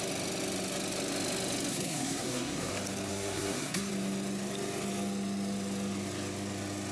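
A small engine running steadily nearby, its drone rising and falling slightly in strength.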